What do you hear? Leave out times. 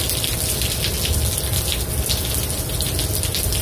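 Steady rain falling, with many close, sharp drips of water running off a patio roof edge.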